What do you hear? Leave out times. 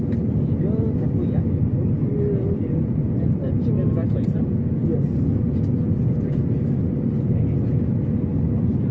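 Airliner cabin noise in cruise: a steady, loud low rumble of engines and rushing air, with a thin steady hum running through it.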